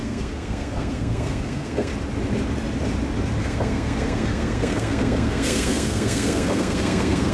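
Pan Am GE Dash 8 (C40-8) diesel locomotives approaching, a steady engine rumble growing louder. About five and a half seconds in, a sudden hiss of steel wheels on rail joins it.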